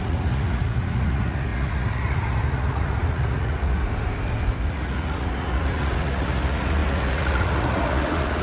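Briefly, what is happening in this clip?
Boeing 737-800 airliner's CFM56-7B jet engines heard during its landing approach, touchdown and rollout: a continuous, loud rushing noise with slow swells in level.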